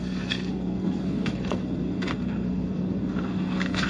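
Spatula and fork clinking and scraping against a dish as baked fish is served: a few separate sharp clinks, then a quick run of them near the end. A steady low hum runs underneath.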